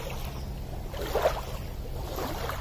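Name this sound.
lapping water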